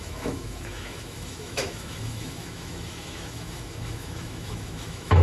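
A couple of light clicks, then two sharp knocks in quick succession near the end, over a faint steady hiss.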